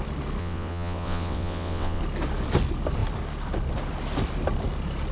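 A small boat under way: its motor running steadily under the sound of water splashing against the hull, with wind buffeting the microphone.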